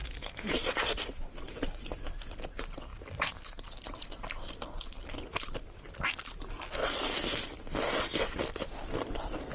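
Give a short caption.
Close-miked eating of sauce-coated fried chicken: crisp bites and wet, sticky chewing with many small clicks, broken by a few longer, louder crunches.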